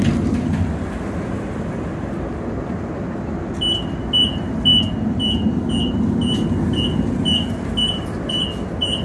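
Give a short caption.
Inekon 121 Trio streetcar rumbling as it rolls and slows to a stop.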